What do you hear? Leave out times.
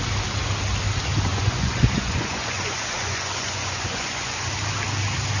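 Large public fountain splashing: a tall central jet and ring of smaller jets falling into a stone basin, an even rushing hiss of water. A steady low rumble runs beneath it.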